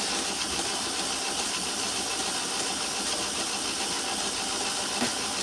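Small fischertechnik electric motor running steadily, whirring as it drives a gear wheel through a gearbox, axle and cardan joints; it starts suddenly. A single sharp click comes near the end.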